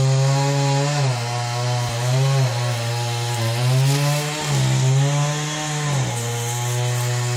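A small engine running steadily, its pitch sagging and climbing back every second or two as if under changing load.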